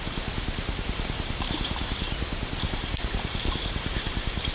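Wind buffeting an outdoor microphone as a steady low rumble, with one sharp click about three seconds in and a few faint high chirps.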